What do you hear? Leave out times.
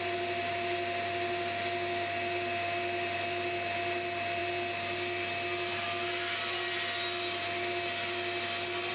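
AXYZ 7012 CNC router running with its spindle working a sheet on the table: a steady machine whine with a pulsing tone.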